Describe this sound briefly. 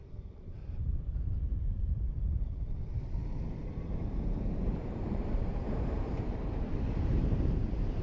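Wind rushing over the camera microphone of a moving motorcycle, with the bike's running noise underneath.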